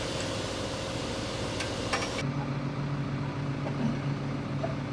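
Steady mechanical hum of workshop machinery, with two light clicks about two seconds in. Shortly after, the hiss above it cuts off and a lower, steadier hum carries on.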